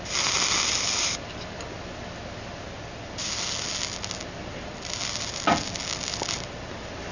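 Flux sizzling under a hot soldering iron as 60/40 lead solder melts onto a white metal part: three short bursts of hissing, the last and longest with a small click in it.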